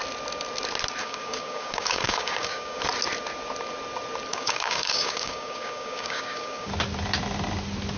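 Sharp clicks and snaps of a spring-loaded desoldering pump being cocked and fired, sucking solder off a capacitor's leads on a circuit board. The loudest pair of snaps comes about two seconds in, with another cluster of clicks around five seconds.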